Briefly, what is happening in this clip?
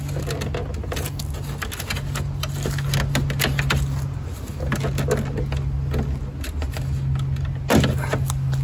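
Plastic clips and trim of a car's front grille clicking and knocking as it is worked loose and pulled off.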